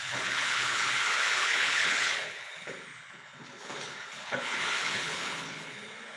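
Water hissing through a toilet's supply valve and fill valve as the tank fills: a loud hiss for about two and a half seconds, a dip, then a second hiss for about two seconds.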